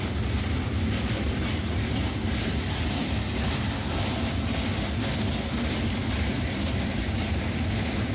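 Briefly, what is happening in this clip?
2M62UM twin-section diesel freight locomotive approaching and passing close by.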